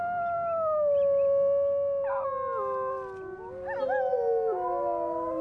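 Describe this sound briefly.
A pack of Arctic wolves howling in chorus.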